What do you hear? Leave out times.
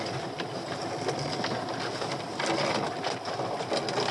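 Lobster pot being hauled up the side of a small open boat: a steady mechanical whirr with many clicks and knocks of rope and wet pot against the hull. Water splashes and streams off the pot as it comes out of the sea.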